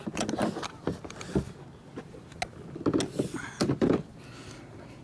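Handling noise from the Starlink antenna and its long cable being moved into place: a run of scattered clicks, knocks and rustles, with the loudest knock about three and a half seconds in.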